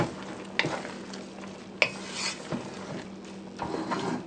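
Wooden spoon stirring a simmering chickpea and mushroom curry in a metal pot, scraping through the food and knocking against the pot's side several times at uneven intervals.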